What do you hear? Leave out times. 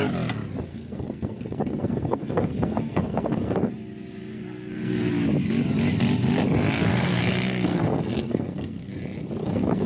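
Quad bike engines revving on a sand dune, their pitch rising and falling as the throttle opens and closes, with wind buffeting the microphone.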